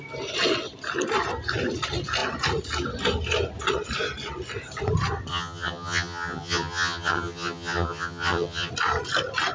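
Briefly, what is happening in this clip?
Hand-milking a cow: streams of milk squirting into a steel pail in a quick, regular rhythm of short hissing spurts.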